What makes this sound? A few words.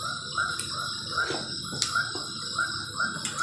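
animal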